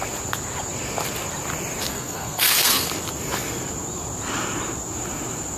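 Footsteps on a dirt and leaf-litter woodland trail, with one brief loud rustle about halfway through, over a steady high-pitched drone of insects.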